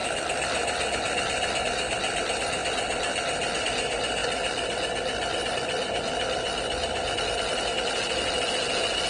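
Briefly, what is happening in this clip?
Model Dolbeer steam donkey engine running steadily, winding in a log on its winch cable.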